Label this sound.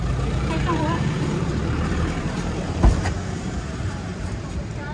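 vehicle engine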